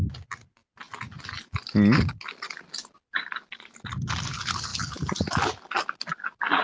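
Rustling, scraping and knocking from a phone being handled close to its microphone, coming through a video call, with a short muffled voice-like sound about one and a half seconds in.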